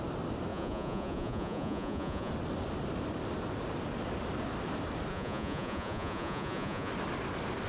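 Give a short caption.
Ocean surf breaking and washing up over the sand in a steady rush.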